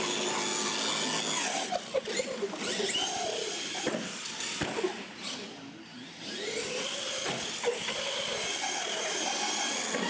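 R/C monster truck's electric motor whining as it speeds up and slows down several times while the truck drives over a concrete floor, with a sharp knock about four and a half seconds in.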